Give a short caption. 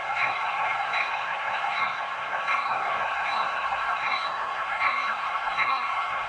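Model diesel locomotives (Intermountain GP10s) running in a consist and pulling hopper cars: a steady high whine from their motors and gearing.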